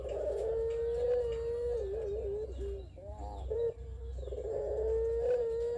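Barbary dove (puter) cooing in long, drawn-out notes, each held on one pitch for a second or more. A wavering stretch and a few short rising notes come midway.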